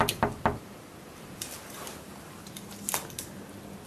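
A pen clicking: a quick run of about five sharp clicks in the first second, then a couple of single clicks later.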